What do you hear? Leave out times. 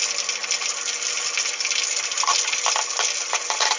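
Hot oil sizzling steadily as food deep-fries in a pot, with a few sharp clicks of utensils.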